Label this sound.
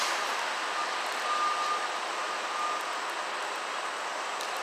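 traffic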